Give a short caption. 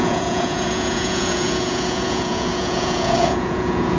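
Pedestal grinder running with a steady hum while a high-speed steel tool bit is held against the grinding wheel.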